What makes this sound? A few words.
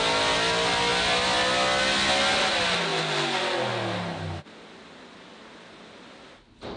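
race truck engine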